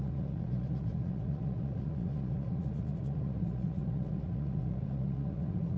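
Steady low hum, even in level throughout, with faint rubbing of an eraser across sketchbook paper.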